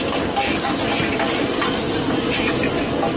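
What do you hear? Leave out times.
Oyster omelette frying on a large flat wok: egg and oysters sizzling in hot oil while two metal spatulas scrape and clack against the pan.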